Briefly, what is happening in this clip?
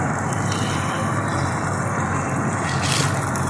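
Spiced sauce in a kadhai heating on the stove: a soft, steady sizzle as it comes up to a simmer.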